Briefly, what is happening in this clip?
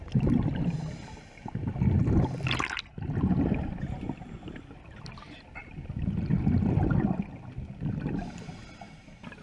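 Scuba regulator breathing underwater.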